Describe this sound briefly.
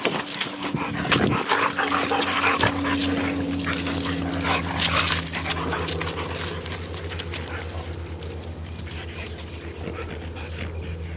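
A husky and a pit bull-type dog play-fighting.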